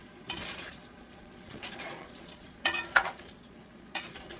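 Metal tongs turning oxtails browning in a large metal pot: scraping and sizzling, with a few sharp metal clinks against the pot about three seconds in and again near the end.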